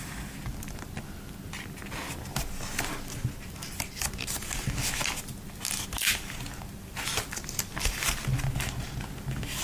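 Pages of a thick, collaged paper journal being handled and turned: soft paper rustling and crinkling, with one sharp snap about six seconds in.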